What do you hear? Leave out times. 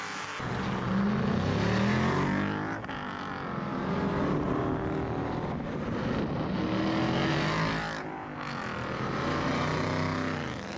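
V8 muscle car engines revving and accelerating, the engine pitch repeatedly climbing and dropping back as cars pull away and pass.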